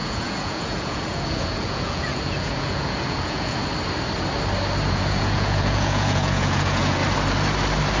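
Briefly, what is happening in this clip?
A motor vehicle's engine running close by.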